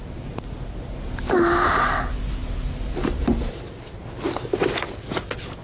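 A girl's short, breathy exhale of effort as a heavy book comes free of a shelf, about one and a half seconds in. It is followed by a few faint clicks and rustles as the book is handled and opened.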